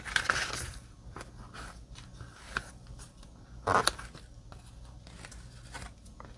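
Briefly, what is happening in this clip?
Cardstock booklet pages being folded and pressed flat by hand.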